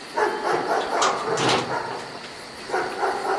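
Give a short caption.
A dog barking in several bursts.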